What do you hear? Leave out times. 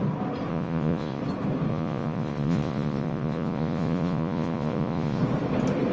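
C751B electric metro train running at speed, heard from inside the car: a steady rumble of wheels on rail with a few faint steady tones and scattered light clicks from the track.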